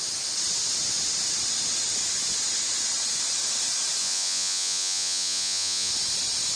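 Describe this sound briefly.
CNC mini mill spindle running an end mill through MDF, cutting a pocket: a loud, steady high-pitched whine and hiss.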